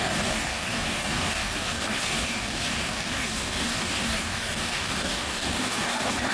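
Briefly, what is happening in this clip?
LHB passenger coaches of an express train rolling past close by.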